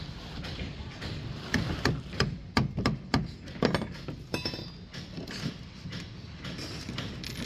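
Claw hammer striking at the beam's rebar cage and pipe sleeves, a quick run of about eight sharp metallic knocks starting about one and a half seconds in, then fainter clicks.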